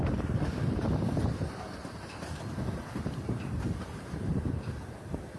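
Freight train's tank cars rolling past on the track, mixed with gusting wind buffeting the microphone.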